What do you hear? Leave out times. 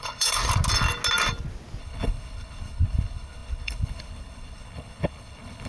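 Small kitchen knife cutting tomatoes held in the hand, with light scratchy cutting sounds.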